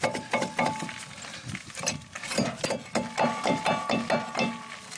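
Steel breaker bar clanking against a rusted brake caliper as the caliper is pried loose from its bracket. A string of sharp metallic knocks with brief ringing, coming faster and louder in the second half.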